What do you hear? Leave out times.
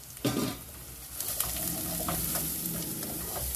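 Chopped onions and curry powder frying in a pot, sizzling steadily as a wooden spoon stirs and scrapes them.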